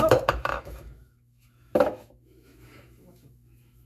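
Kitchen handling sounds of dishes and cupboards: clattering knocks in the first second, then a single sharper knock about two seconds in, with a low steady hum under the quiet that follows.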